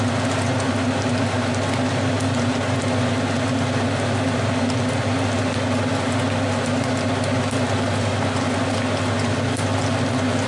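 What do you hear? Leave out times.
Yogurt sauce boiling in a frying pan on an electric grill: a steady bubbling and spitting over a low hum, as the sauce reduces and thickens.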